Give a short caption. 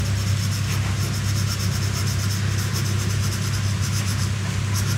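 Wooden graphite pencil scratching and shading on paper in short, soft strokes.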